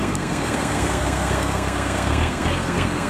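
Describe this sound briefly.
Kubota DC-93 combine harvester's diesel engine running steadily as the tracked machine crawls along.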